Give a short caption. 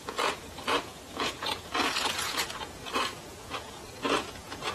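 Close-up chewing and biting of crisp fried food.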